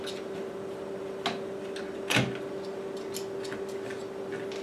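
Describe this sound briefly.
Scattered small clicks, taps and knocks as hands handle the opened Elecraft KX3 transceiver's plastic case and circuit boards, coming irregularly.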